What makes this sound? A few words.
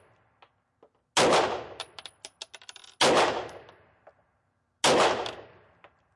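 pistol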